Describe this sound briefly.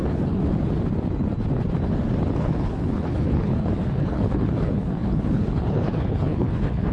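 Steady wind noise buffeting the microphone of a camera on a hang glider in flight, heaviest in the low end and unbroken throughout.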